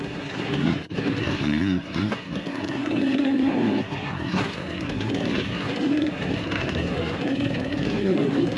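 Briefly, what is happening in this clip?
Dirt bike engine revving up and down with the throttle as it rides over rough rock, with scattered knocks from the ground.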